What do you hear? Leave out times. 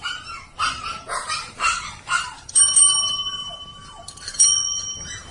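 Two desk call bells struck again and again by kittens pressing the plungers.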